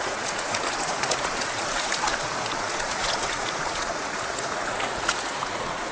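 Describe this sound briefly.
Small mountain stream running and babbling steadily over a shallow gravel riffle.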